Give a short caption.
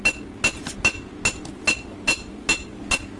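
Blacksmith's hand hammer beating a red-hot steel blade on an anvil.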